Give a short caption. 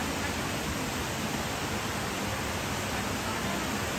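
Steady, even rushing noise with no breaks or distinct events.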